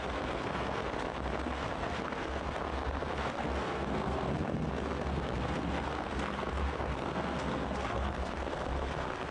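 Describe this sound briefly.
Heavy rain falling steadily, a loud, even hiss with no break.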